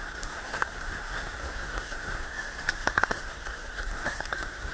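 Heavy rain falling steadily, with scattered nearer drops tapping and a quick cluster of taps about three seconds in.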